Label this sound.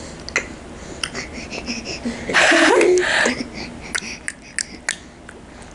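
baby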